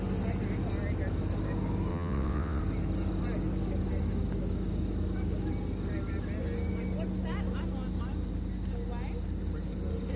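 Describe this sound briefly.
Steady low rumble of motor-vehicle traffic with a constant hum, and faint voices now and then.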